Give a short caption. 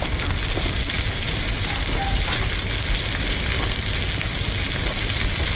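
Bacon frying in a small pot over a wood-burning camp stove.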